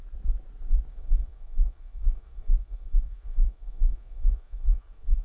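Low, regular thuds, a little over two a second: walking footsteps on a dirt pitch, each step jolting the handheld camera's microphone.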